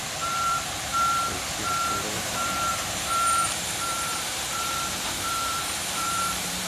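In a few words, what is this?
backup alarm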